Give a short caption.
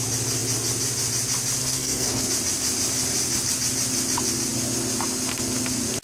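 Steady high-pitched insect chorus with a fast pulse, over a low steady hum.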